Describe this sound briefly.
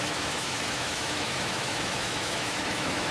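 Industrial continuous nut frying line running, with a steady machine noise and nuts pouring and rattling off a stainless-steel discharge chute into a steel bin.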